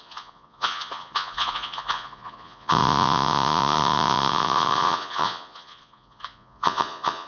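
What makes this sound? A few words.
airsoft gun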